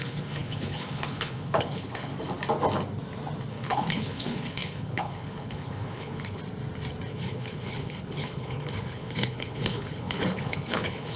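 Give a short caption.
Metal ribbed fiberglass consolidation roller rolled back and forth over resin-wet fiberglass mat, pressing it down to wet it out and work out air.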